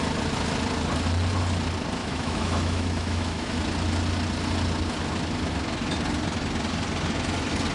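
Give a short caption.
Engine of a small Brookville industrial locomotive running steadily, heard from inside its cab as the locomotive travels along the track.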